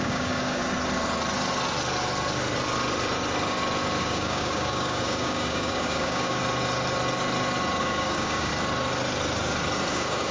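Boat engine idling, a steady even hum that holds without change.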